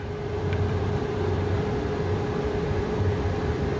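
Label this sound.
machine hum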